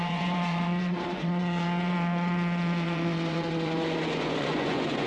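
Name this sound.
train horn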